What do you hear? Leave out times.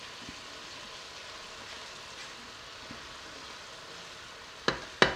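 Marinated pork and its juices sizzling steadily in a pot on the stove.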